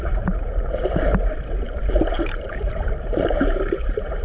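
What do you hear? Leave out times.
Muffled sound picked up by a camera underwater: a steady low rumble with irregular gurgling, bubbling and small knocks of water moving past the housing.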